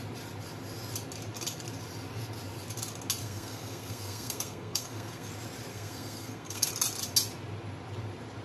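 Y-shaped vegetable peeler scraping strips of skin off a cucumber: a run of short rasping strokes, several in quick succession near the end, over a steady low hum.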